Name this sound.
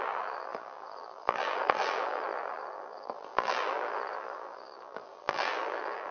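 fireworks cake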